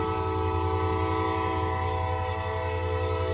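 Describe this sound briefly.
Kansas City Southern freight train's diesel locomotive horn sounding for a grade crossing, several tones at once.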